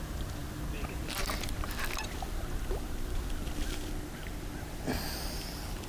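Water and wind noise around a fishing kayak: a steady low rumble, broken by a few short sharp sounds about one and one and a half seconds in and a brief hiss about four and a half seconds in.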